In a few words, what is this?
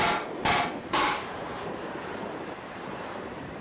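clicks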